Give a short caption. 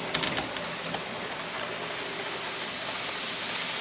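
N gauge model train running on the layout's track.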